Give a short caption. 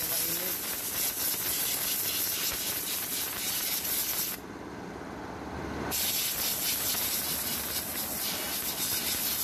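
Compressed-air blow gun hissing as it blows dust out of a dirty pleated air filter.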